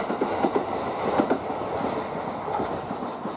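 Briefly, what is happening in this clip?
Kintetsu 80000 series Hinotori limited express running through the station at speed without stopping, its wheels clattering over the rail joints.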